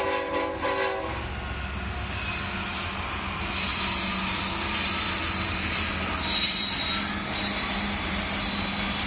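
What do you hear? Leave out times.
BNSF diesel freight locomotive's multi-chime air horn sounding a chord in long blasts, with three brief breaks early on.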